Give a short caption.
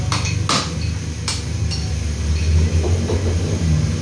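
Sharp metallic clinks of hand tools knocking against the parts of a dismantled chainsaw engine, about five of them in two clusters, over a steady low engine rumble in the background.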